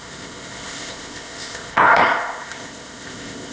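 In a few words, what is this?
spoon stirring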